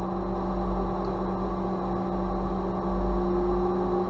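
Steady electrical hum made of a few constant tones, one low and one a little higher, with a faint high whine above them.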